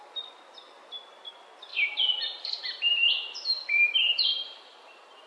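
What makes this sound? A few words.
bird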